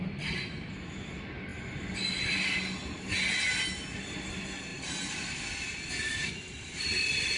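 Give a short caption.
DR class 52 two-cylinder 2-10-0 steam locomotive working a train past.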